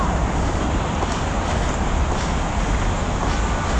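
Outdoor ambience dominated by a steady low rumble of wind on the microphone, with a few faint bird calls.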